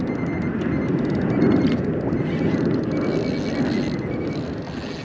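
Steady wind rushing over the microphone on open water, with the lap of choppy water around the kayak.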